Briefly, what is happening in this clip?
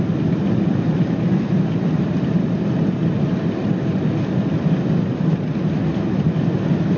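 Cabin noise inside a Boeing 777-300 on takeoff.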